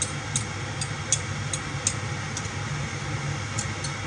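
Light metallic clicks and taps of a fork scraping pressed garlic off a metal garlic press over a ceramic bowl, over a steady low hum and hiss.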